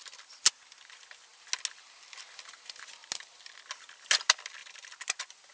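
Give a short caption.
Plastic trike parts and tools being handled on a workbench.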